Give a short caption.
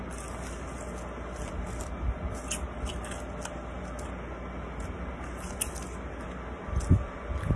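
A person biting and crunching ice close to the microphone, with irregular sharp crunches and chewing between them.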